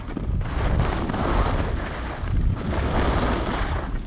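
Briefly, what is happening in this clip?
Wind rushing over a GoPro's microphone on a downhill ski run, with the skis scraping over packed snow.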